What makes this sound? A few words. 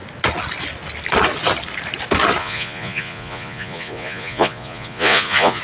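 hoe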